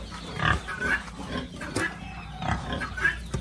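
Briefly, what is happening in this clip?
Pigs grunting and squealing in many short, irregular calls.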